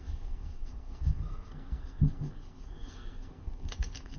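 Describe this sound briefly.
Wrapping and a silver foil trading-card pack being torn open and crinkled by hand.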